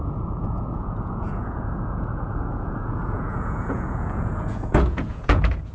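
Mercedes-Benz O405 city bus's diesel engine idling steadily at a stop, then two sharp knocks in quick succession near the end as the passenger doors close.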